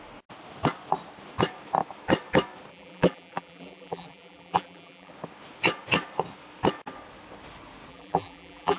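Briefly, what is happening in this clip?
Kitchen knife chopping on a cutting board.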